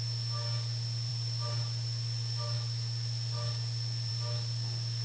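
DN Solutions DEM 4000 CNC mill cutting under flood coolant: a steady low hum with a steady high whine above it, and a short pitched note that recurs about once a second.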